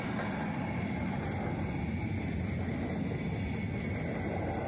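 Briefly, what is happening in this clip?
Freight cars of a passing mixed manifest train (covered hoppers and tank cars) rolling by close up: a steady rumble and rattle of wheels on the rails.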